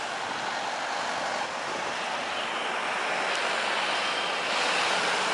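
Jet engines of a Boeing 737-300 (CFM56-3 turbofans) running on the runway: a steady rushing noise that grows gradually louder as the aircraft rolls toward the microphone.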